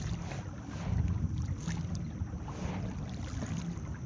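Wind rumbling on the microphone on open water, with a thin steady high-pitched tone and a few faint taps above it.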